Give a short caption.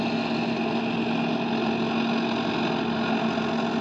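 Armoured convoy of Puma infantry fighting vehicles approaching along a road: a steady engine drone that grows gradually louder.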